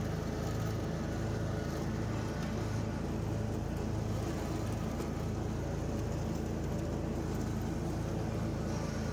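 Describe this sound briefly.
Troy-Bilt Mustang RZT 60-inch zero-turn riding mower running steadily with its blades engaged while driving and cutting tall grass. The engine makes a loud, even drone with a slight regular pulse.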